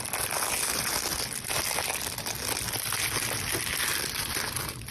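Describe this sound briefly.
Plastic shrink-wrap being torn and peeled off a Blu-ray case, crinkling and crackling.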